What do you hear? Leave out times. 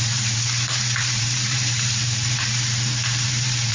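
Ground pork with tomato and onion sizzling in a non-stick wok, with scattered small pops, over a steady low hum.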